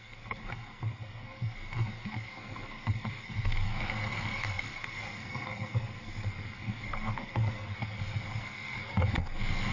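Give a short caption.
Whitewater rapid rushing around a wooden rowboat.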